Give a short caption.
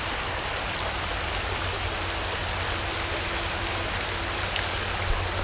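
Steady rush of flowing, shallow river water, with a few faint clicks and knocks scattered through it.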